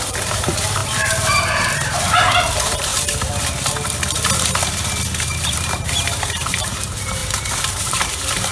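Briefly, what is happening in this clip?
Dozens of young ducklings peeping together, with many short high peeps overlapping throughout.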